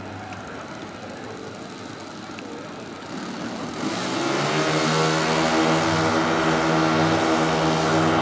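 Piston engine of a large radio-controlled scale warbird model on a flying pass. It hums faintly at first, then about four seconds in it swells quickly to a loud, steady drone, rising a little in pitch as it comes in.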